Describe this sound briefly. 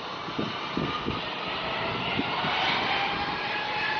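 Jet airliner engines whining steadily.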